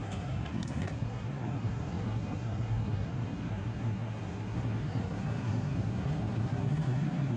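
Steady low rumble of distant road traffic heard from inside a large church, with a couple of faint clicks about half a second and half a second in.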